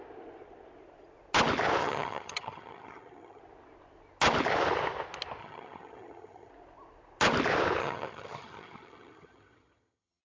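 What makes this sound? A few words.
revolver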